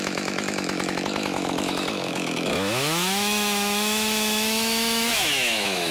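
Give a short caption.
Two-stroke chainsaw being worked through wood.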